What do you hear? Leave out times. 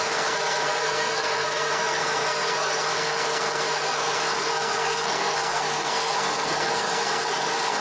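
Semi-crawler tractor's diesel engine running steadily while driving a Kobashi levee coater along a paddy levee, heard close to the machine.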